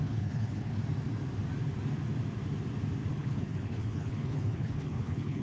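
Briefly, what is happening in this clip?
Steady low rumble of an idling fire engine's diesel.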